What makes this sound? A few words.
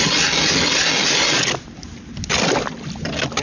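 ice auger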